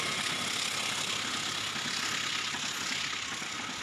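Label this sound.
freight train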